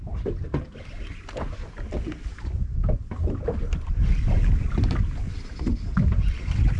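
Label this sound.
wind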